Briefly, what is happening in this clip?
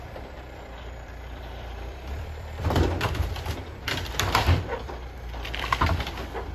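Compact wheel loader's diesel engine running steadily.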